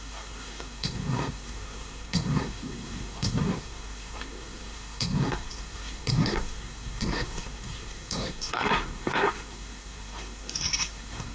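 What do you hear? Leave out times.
Tap turned by hand in a T-handle tap wrench, cutting a 4BA thread into an aluminium bronze crosshead.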